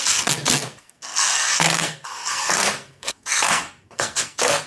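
Cordless drill driving short wood screws through thin plywood into a plywood fence, in about six short spurts of a few tenths of a second to a second each, with brief pauses between them.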